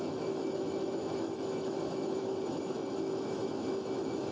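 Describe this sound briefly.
Steady in-flight cockpit noise of an F/A-18 Hornet: engine and airflow roar with a constant humming note and fainter high whines, unchanging throughout.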